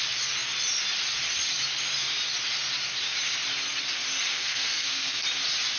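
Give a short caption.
Continuous chatter of a large migrating flock of birds passing over the treetops: many calls blending into a steady hiss-like wash, with sharper single calls standing out now and then.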